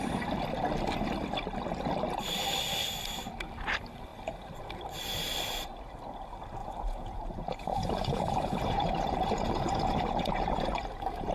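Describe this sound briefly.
Scuba diver breathing through a regulator underwater.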